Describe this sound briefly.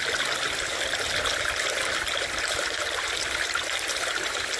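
Shallow rocky creek trickling steadily.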